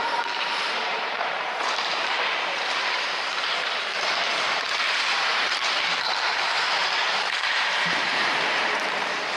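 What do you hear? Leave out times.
Ice rink ambience: indistinct voices echoing around the arena.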